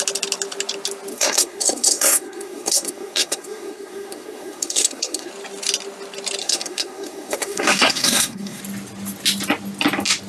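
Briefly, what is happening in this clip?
Small metal and plastic parts of an opened vintage tuner clicking and rattling as they are handled, in irregular bursts.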